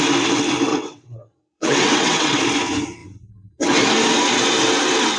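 Electric mixer grinder with a small stainless steel jar run in three short pulses, each about a second and a half, crushing dried red chillies. Each burst starts abruptly and tapers off as the motor is switched off and spins down.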